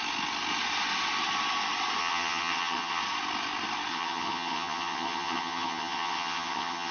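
Small stand-mounted circular saw running steadily while branches are cut into firewood on it.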